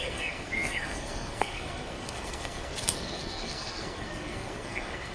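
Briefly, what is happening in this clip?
Forest ambience.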